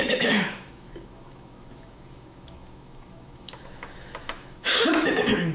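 Cooked mussel shells clicking against each other and the bowl as fingers pick through them, with faint scattered clicks. Two louder bursts stand out, one at the start and one about five seconds in.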